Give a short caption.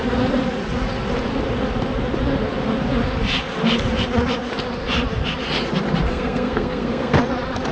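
Steady buzzing hum of an open hive's colony of Italian honey bees (Apis mellifera ligustica) swarming over exposed frames. A couple of sharp clicks cut through it.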